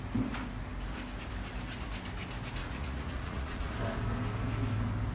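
Steel cuticle nippers snipping at a fingernail's cuticle: a quick run of small, sharp clicks from about half a second in until about three and a half seconds in.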